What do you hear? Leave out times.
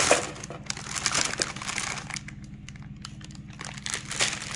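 Plastic produce bag crinkling in several short bursts as Brussels sprouts are shaken out of it, the sprouts dropping and rolling onto a metal sheet pan.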